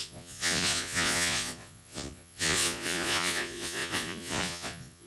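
A white shopping bag being handled and rummaged through: irregular crinkling and rustling with sharp crackles, coming in spurts with short pauses.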